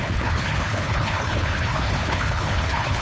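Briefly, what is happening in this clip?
Steady running water trickling and splashing into a garden koi pond, unbroken throughout.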